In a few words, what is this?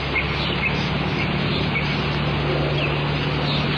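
chirps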